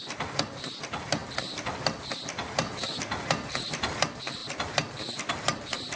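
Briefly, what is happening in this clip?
High-speed face mask earloop welding machine with automatic feeder running continuously: a dense mechanical clatter of clicks from the feed and transfer mechanism.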